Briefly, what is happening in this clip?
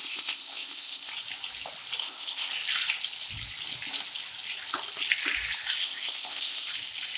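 Surmai (kingfish) steaks shallow-frying in hot mustard oil: a steady hiss with fine crackling.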